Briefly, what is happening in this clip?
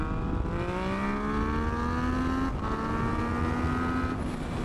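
A 2017 Yamaha FZ-09's 847 cc inline-three engine running under way at road speed, with wind rushing over the camera.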